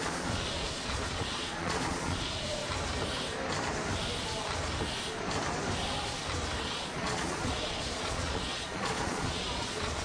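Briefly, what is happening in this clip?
Bratch steam pumping engine running.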